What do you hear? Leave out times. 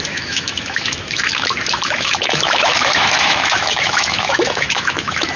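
Fish splashing and slurping at the water surface as they gulp floating feed pellets, in irregular splashes, some louder than others.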